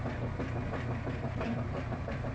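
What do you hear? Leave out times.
Kenmore top-load washing machine running its agitation cycle with the lid open. The motor hums steadily while the agitator churns the clothes through the water.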